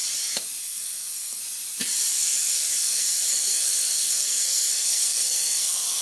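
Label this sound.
dental suction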